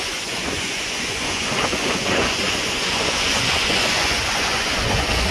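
Pacific surf breaking and washing against a rocky shoreline as a steady rush, with wind buffeting the microphone, heaviest near the end.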